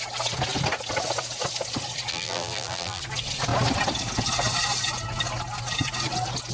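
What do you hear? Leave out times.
Tap water splashing into a stainless-steel sink while a metal pot is rinsed, with scattered knocks and clinks of cookware against the sink.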